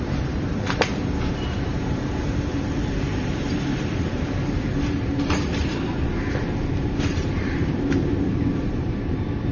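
Steady low background rumble, with a few short clicks and knocks as the reassembled bicycle's front end is handled.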